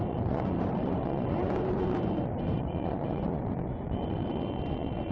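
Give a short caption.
Heavy wind noise buffeting the microphone of a camera on a moving motorcycle, with the motorcycle engine running underneath.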